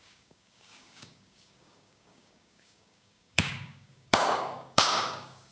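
Three loud massage slaps, hands striking bare oiled skin, about two-thirds of a second apart in the second half, each sharp at the start and trailing off briefly.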